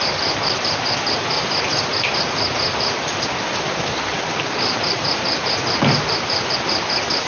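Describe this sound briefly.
Steady hiss of rain with insects.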